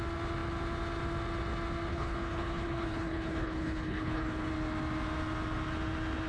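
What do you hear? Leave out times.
Yamaha R6 sport bike's inline-four engine running at a steady cruising pitch under a constant rush of wind on the microphone.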